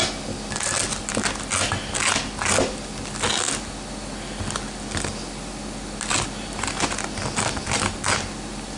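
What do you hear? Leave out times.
Table knife sawing through a toasted bagel on a plate.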